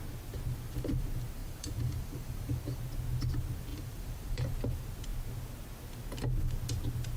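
Disc-detainer pick turning the discs inside an OnGuard disc padlock: faint, scattered metallic clicks, several seconds apart at first and a few closer together after the middle, over a low hum. They are the sounds of the discs being rotated while the picker feels for their gates.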